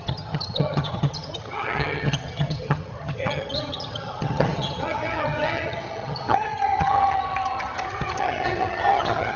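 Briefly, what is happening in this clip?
Basketball game sound in a gym: a ball bouncing on the hardwood court with repeated knocks, mixed with players' and spectators' voices calling out, all echoing in a large hall.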